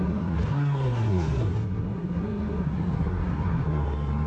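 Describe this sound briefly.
International Harvester 1486 tractor's six-cylinder turbo diesel engine running steadily under way.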